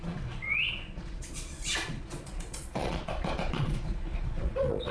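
Poodle puppy giving a short, high, rising squeal about a second in and a brief whimper near the end, amid scuffling and a run of clicks and knocks.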